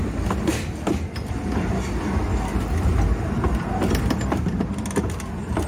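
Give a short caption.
Narrow-gauge train running along the track, heard from on board: a steady low rumble with scattered clicks of the wheels over rail joints and points.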